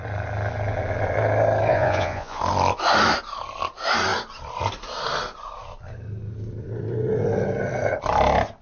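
Fishing cat growling: a long low growl, then a run of short, harsh outbursts in the middle, then low growling again, with a few more outbursts near the end.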